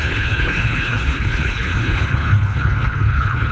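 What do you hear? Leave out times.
Holden VY Commodore's 3.8-litre V6 running hard at track speed, heard through heavy wind rumble on an outside-mounted camera along with tyre noise.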